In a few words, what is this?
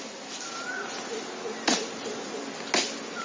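knocking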